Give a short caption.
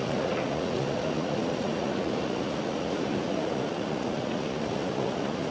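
Steady rushing background noise with no distinct events or rhythm.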